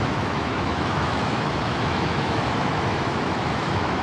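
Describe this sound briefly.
Steady rush of city traffic noise that holds an even level throughout.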